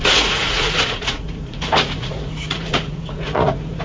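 A plastic bag rustling as bench dogs are taken out of it, then a few light clicks and knocks of plastic bench dogs set down on a hardwood workbench top, the sharpest knock near the end.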